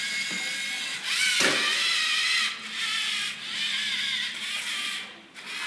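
LEGO Mindstorms EV3 robot's electric motors whining as it drives, the whine rising and falling in pitch with a few short pauses. There is a sharp click about one and a half seconds in.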